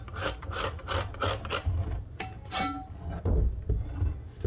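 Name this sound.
scraping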